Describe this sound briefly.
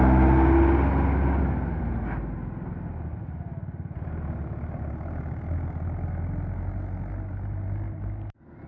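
Belarus 510 tractor's four-cylinder diesel engine pulling a fully loaded trolley.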